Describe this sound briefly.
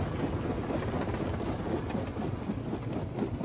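Jaw crusher running and crushing rock: a loud, continuous machine clatter with a fast, even pulse from the swinging jaw.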